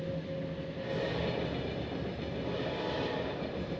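Running noise of a Watania sleeper train heard from inside a carriage: a steady rumble and hiss of the moving train, with the hiss swelling slightly about a second in.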